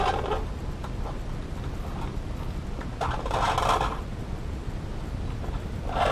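Three short scraping, rasping noises as a hot glue gun is worked along the seam of a foam-board model fuselage. The loudest comes about three and a half seconds in.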